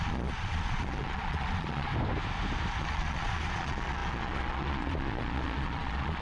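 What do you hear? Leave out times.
Steady rush of wind buffeting a bicycle-mounted camera's microphone at about 55 km/h, mixed with the hum of road-bike tyres rolling on asphalt in a fast-moving pack.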